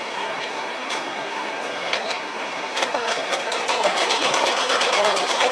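Domestic sewing machine stitching a fabric leader scrap. After a few separate clicks, it starts about halfway in: the motor whine rises to speed under rapid, even needle ticks, then stops just before the end.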